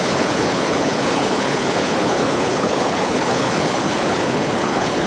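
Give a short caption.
Steady wash of sea surf and waves.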